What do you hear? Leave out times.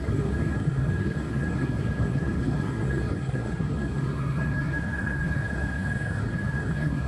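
Helicopter running steadily, heard from inside the cabin: a loud low rotor beat under a steady high whine.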